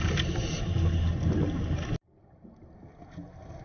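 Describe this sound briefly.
Underwater scuba breathing through a demand regulator.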